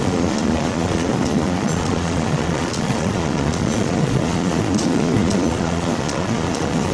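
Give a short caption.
Mohen Jo Daro Express passenger train running at speed, heard from on board at an open window: a steady rumble of wheels on rails with faint clicks now and then.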